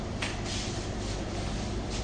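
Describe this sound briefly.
Knocks and clatter from handling raw lamb carcasses.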